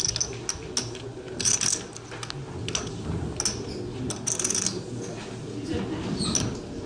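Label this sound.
poker chips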